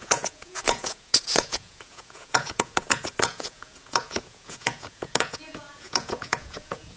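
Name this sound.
pop-it toy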